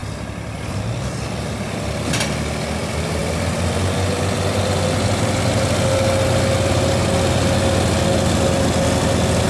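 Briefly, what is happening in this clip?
Diesel farm tractor engines, a Massey Ferguson among them, running hard under heavy load while pulling a loaded sugarcane trolley.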